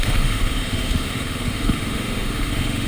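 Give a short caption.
Dirt bike engine running under the rider, with the bike rattling and knocking over a rough cobbled road.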